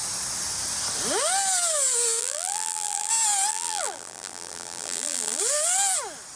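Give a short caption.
Handheld cut-off wheel tool cutting expanded-metal gutter-guard mesh.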